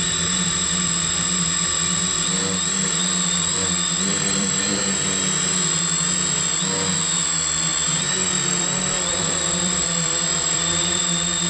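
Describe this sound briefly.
Multirotor drone's electric motors and propellers running in flight, picked up by the onboard camera: a steady, loud buzzing hum whose pitch wavers as the throttle changes, with a constant high whine over it.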